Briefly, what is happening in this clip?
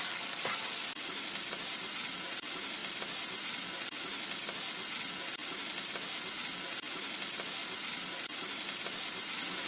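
Tomato-onion masala with mixed vegetables sizzling in a stainless steel kadai while a metal spoon stirs it, with scattered clicks and scrapes of the spoon against the pan.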